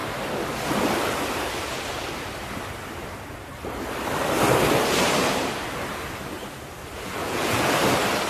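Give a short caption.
Small waves washing onto a beach.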